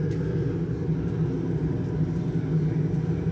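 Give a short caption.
Homemade waste-oil stove burning hard, with its burner and air blower giving a steady low drone.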